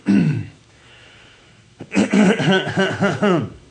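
A man clears his throat briefly, then coughs several times in a row for well over a second in the second half.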